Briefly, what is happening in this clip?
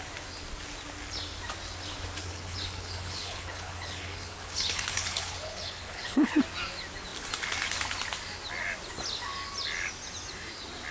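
Waterfowl and ducklings at a pond.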